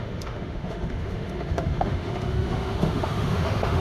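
1986 Subaru Brat's flat-four engine running at a steady idle, with small clicks of wire and tape being handled close by.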